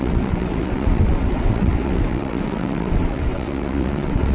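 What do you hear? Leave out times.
Steady low rumble of moving air on the phone's microphone, with a faint steady hum underneath.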